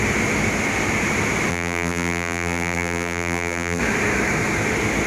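Steady mechanical drone and rushing noise inside a ferry's enclosed vehicle deck, from the ship's machinery and ventilation, unchanging throughout.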